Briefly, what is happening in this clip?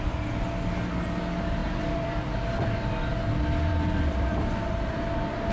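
Summer toboggan sled rolling along its track, a steady rumble with a steady whining hum over it.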